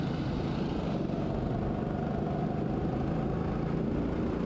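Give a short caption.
Onboard sound of a Kombikart Eco rental kart's 200cc, 6.5 HP Honda GX200 single-cylinder four-stroke engine running under load, its pitch slowly rising and falling as the kart speeds up on the straights and slows for the corners.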